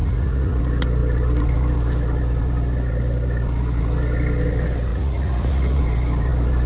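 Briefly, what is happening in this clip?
A sportfishing boat's engine running steadily: a constant low hum with an unchanging pitch.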